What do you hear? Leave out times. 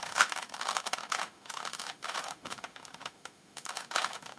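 Plastic layers of a 3x3 Rubik's Cube clicking and clacking as they are turned by hand.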